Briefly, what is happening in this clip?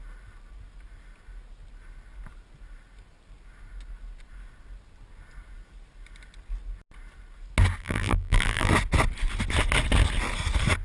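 Mountain bike riding fast down a dirt forest trail, heard from a helmet-mounted camera: steady tyre rolling noise and bike rattle.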